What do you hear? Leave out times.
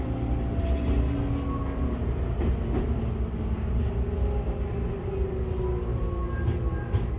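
Tobu 6050 series electric train heard from inside the car while running: a steady low rumble.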